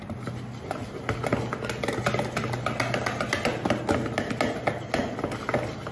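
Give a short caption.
Stainless-steel balloon whisk beating thick cake batter in a ceramic bowl, its wires clicking and tapping against the bowl in quick, irregular strokes.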